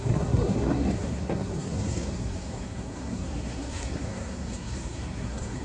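Empty coal hopper cars rolling past on steel wheels, a steady rumble with the clack of wheels over the rail joints, heaviest in a run of knocks about a second in.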